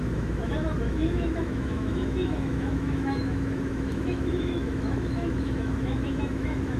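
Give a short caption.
Ride inside a Nishitetsu city bus: steady engine and road rumble with an on-and-off low drone, and indistinct passenger voices underneath.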